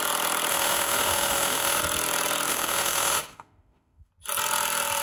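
Milwaukee cordless impact driver hammering a screw into a 2x4 wooden frame. It runs for about three and a half seconds, stops for about a second, then starts again.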